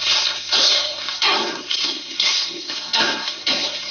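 A spatula scraping and knocking in a metal frying pan while salted fish fries in sizzling oil; the pan rings briefly at each of about four louder knocks.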